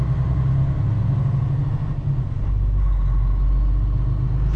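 Western Star semi truck's diesel engine running while the truck drives slowly, heard from inside the cab: a steady low drone whose deepest rumble grows stronger a little past halfway.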